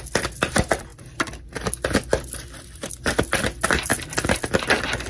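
Tarot card deck being shuffled by hand: an irregular run of quick, crisp card clicks and flicks.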